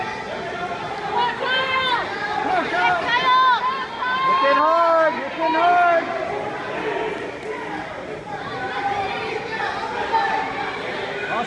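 Several people shouting at once, overlapping unintelligible yells of encouragement, loudest about three and a half to five and a half seconds in.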